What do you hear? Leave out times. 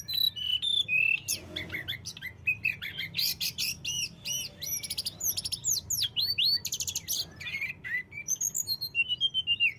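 Male hill blue flycatcher (tledekan gunung) singing almost without pause: fast, varied phrases of high whistles, trills and rapid chattering notes.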